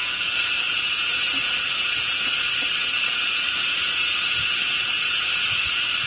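Steady, high-pitched drone of forest insects, unchanging throughout.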